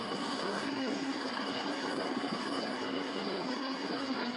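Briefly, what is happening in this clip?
Fendt 930 tractor's 300 hp diesel engine running steadily under load while ploughing heavy clay with a six-furrow plough.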